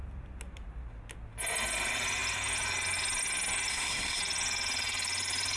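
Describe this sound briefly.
Makita cordless drill/driver turning an Irwin diamond drill bit into a water-cooled ceramic tile.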